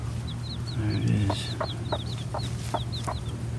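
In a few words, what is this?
chicken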